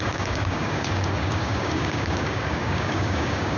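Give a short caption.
Light rain falling in the woods: a steady hiss with a few scattered sharp drips.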